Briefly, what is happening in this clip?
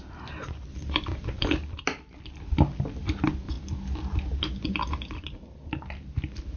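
Close-miked eating of rice porridge: a spoon clicking and scraping against a ceramic bowl, with soft wet chewing and swallowing.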